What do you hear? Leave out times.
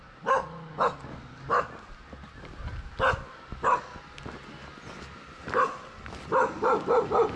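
Stray dog barking again and again at a passer-by.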